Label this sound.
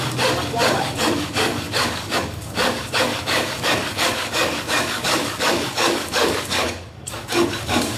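hand saw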